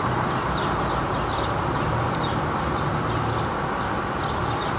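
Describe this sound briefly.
Outdoor evening ambience: short, high chirps repeating irregularly over a steady low hiss and hum.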